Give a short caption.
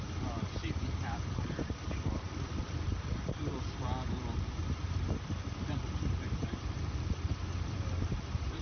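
5.7 Hemi V8 in a 2011 Dodge Ram 1500 idling steadily, recorded close under the open hood.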